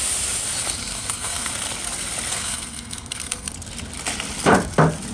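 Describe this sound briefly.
Clicks and low thumps of things being handled.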